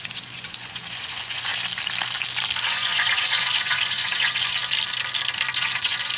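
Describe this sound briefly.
Oil sizzling as a boga fish fillet fries in a stainless steel mess-tin pan.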